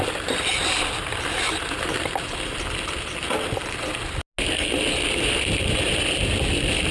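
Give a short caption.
Mountain bikes rolling on a dirt trail.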